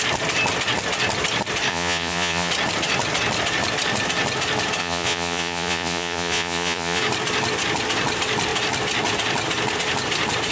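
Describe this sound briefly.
SUNHOPE 518TH flat paper-bag handle making unit running at production speed: a steady, dense mechanical clatter of fast ticking.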